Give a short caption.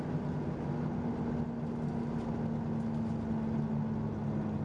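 Volvo B10BLE single-deck bus heard from inside the saloon, its engine running at a steady note under way.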